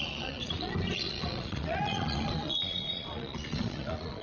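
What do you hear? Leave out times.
A basketball bouncing on a hardwood court amid indistinct players' voices and calls, echoing in a large gym hall.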